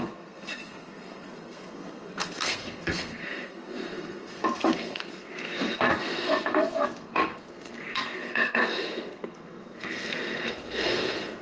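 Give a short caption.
Cutlery and dishes clinking and knocking, with repeated scraping strokes of a metal utensil against a dish between the knocks.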